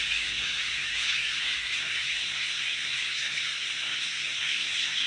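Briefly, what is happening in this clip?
Heavy rain falling steadily, an even, constant hiss.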